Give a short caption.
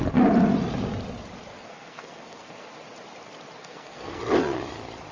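A tiger roaring.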